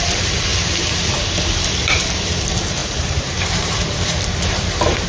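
Aloo paratha faintly sizzling in oil on a hot nonstick pan while a spatula spreads oil over it. One sharp click comes about two seconds in, and a couple of light clicks near the end.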